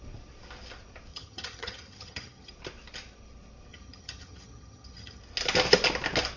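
Scattered light clicks, then a rapid, louder run of clicking and crackling lasting about a second near the end.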